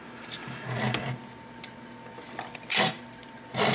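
Clicks and scrapes as a circuit board is worked off the metal chassis of a 3.5-inch floppy disk drive, with a sharp click about three seconds in and a short scrape near the end.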